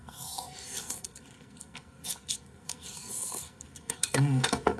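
Eating and table noises: rustling and scraping with light clicks of utensils and dishes. A short voiced sound comes about four and a half seconds in.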